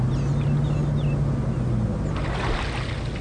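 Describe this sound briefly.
Water splashing and trickling as an African elephant works its trunk in a shallow waterhole.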